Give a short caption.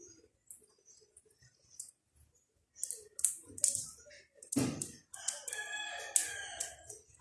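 Ten-day-old kittens mewing.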